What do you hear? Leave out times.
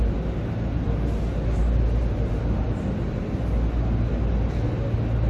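Steady low background rumble of room noise with no distinct events.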